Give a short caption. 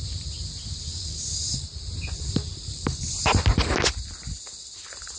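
Footsteps on a hiking trail.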